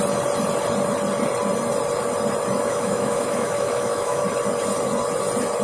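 Steady electrical hum with a faint hiss. The pouring into the bowl makes no audible sound.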